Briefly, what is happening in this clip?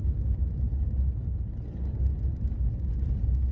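Steady low rumble of a car's tyre and engine noise heard from inside the cabin while driving at about 35 mph.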